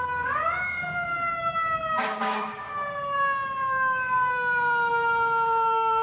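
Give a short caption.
Fire truck siren wailing.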